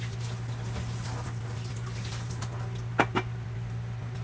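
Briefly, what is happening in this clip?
Plastic food containers and bagged frozen food being handled in a refrigerator's freezer compartment: scattered light clicks and rustles.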